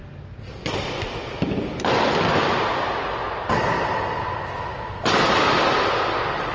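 Badminton rackets striking a shuttlecock in a rally, four sharp cracks about a second and a half apart, each ringing on and fading slowly in the hard-walled hall; the second and fourth are the loudest.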